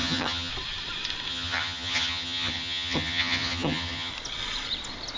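Light, scattered knocks and taps in a canoe while a fishing rod is handled, about five in all, the loudest near the start. A faint steady high-pitched hum sits behind them.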